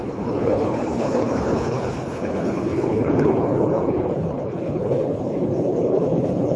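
Jet plane flying over: a continuous jet engine rumble that swells and eases a few times.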